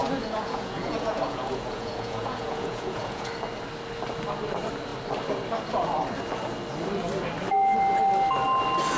Osaka, Morinomiya subway station, platform - passengers gathering at the platform
cheerful conversations and machine whine. train arriving shortly. some announcements are made in female voice some in male. then convey different kind of information so it's easier to pick up the information you are looking for. train announced by a chime bell sound.